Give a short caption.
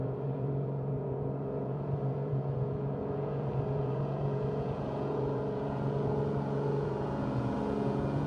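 Grumman Widgeon amphibian's twin piston engines and propellers running at take-off power as the plane speeds across the water, a steady hum that grows gradually louder and brighter as it approaches.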